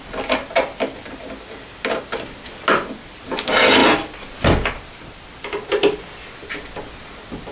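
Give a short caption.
Workshop handling sounds: a screwdriver tightening coarse-thread Torx screws into a Stihl 023 chainsaw's plastic housing, with scattered clicks and knocks of tool and parts.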